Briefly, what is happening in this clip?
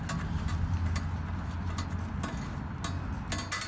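Gloved hands unscrewing a wing nut and handling the metal base plate of a kerosene heater: scattered small metallic clicks and clinks, over a steady low hum.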